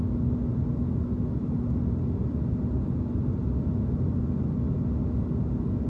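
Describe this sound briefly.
Steady in-flight cabin noise of an Embraer E170 jet, heard from a window seat over the wing: the drone of its GE CF34 turbofans and rushing air, with a constant low hum running through it.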